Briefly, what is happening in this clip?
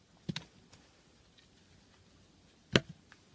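A chopping blade striking into the edge of a split softwood block, splitting pieces off it: about fifteen sharp wooden chops at uneven intervals, some in quick pairs.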